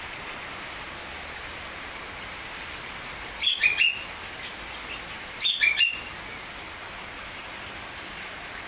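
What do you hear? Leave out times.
Aviary birds calling in sharp chirps, grouped in quick runs of two or three notes that each drop in pitch, about ten runs with pauses between, over a steady rain-like hiss.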